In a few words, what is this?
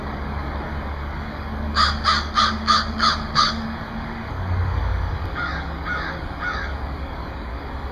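crow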